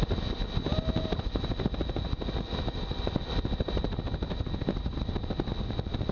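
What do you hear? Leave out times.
Helicopter in flight, heard from its open doorway: a loud, steady rush of rotor and engine noise with a thin, steady high whine over it.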